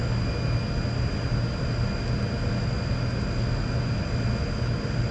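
Steady mechanical hum with a thin, high-pitched whine over it, constant throughout.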